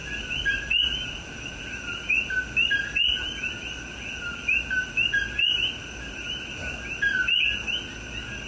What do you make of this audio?
Soundscapes > Nature
Sitting on the back deck in the big island of Hawaii recording the night sounds. Recorded on my phone.